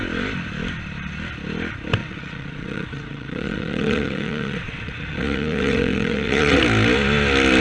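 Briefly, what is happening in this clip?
Motocross bike engine heard close-up from on the bike, revving hard and easing off over and over as it is ridden round the track.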